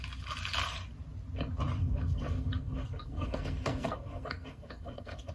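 Biting into avocado toast with a brief crunch, then faint chewing with many small, irregular clicks.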